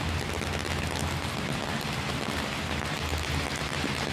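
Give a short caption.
Heavy rain falling, a steady hiss scattered with many sharp drop hits.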